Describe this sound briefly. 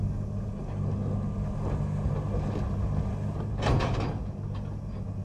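Komatsu hydraulic excavator's diesel engine running steadily under load while its Xcentric Ripper, an eccentric-mass vibrating ripper attachment, works its tooth into rock. About eight sharp cracks and clanks of rock breaking and shifting are scattered through it.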